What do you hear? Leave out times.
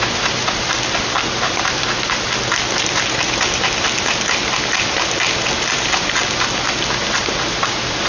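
Mini-rex rabbit chewing cilantro stems.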